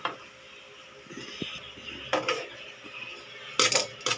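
Metal tongs scraping and clinking against a wok and a plate as pieces of pork steak are lifted out and set down. There is a click just after the start, a few clinks about halfway through, and a louder clatter near the end.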